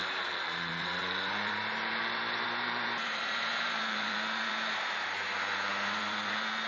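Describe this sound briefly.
A Piaggio Ciao moped's small two-stroke engine runs with its newly fitted Boxy/Rapido variator.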